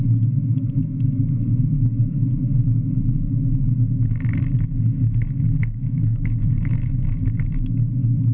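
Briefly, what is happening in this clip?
Steady low rumble of wind buffeting and road noise on a handcycle-mounted camera, with a fuel tanker truck passing close alongside.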